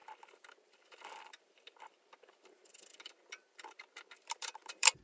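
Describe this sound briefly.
Steel tool holders being fitted to and taken off a multifix quick-change tool post on a mini lathe: irregular metal clicks, taps and light scraping as a holder slides onto the post and is clamped with the post's lever.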